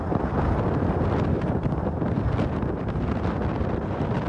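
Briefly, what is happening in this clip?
Loud, steady wind buffeting a handheld phone's microphone during a fast downhill ski run, with the faint scrape of skis over the snow beneath it.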